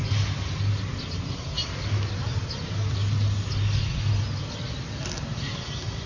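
Outdoor field ambience: faint short bird chirps over a low hum that comes and goes.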